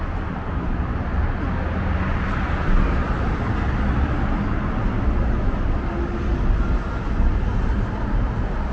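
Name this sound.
traffic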